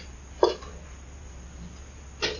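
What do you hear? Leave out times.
A few faint, short knocks and rattles as a carrot and a jalapeño are handled in and around the slots of a two-slice toaster.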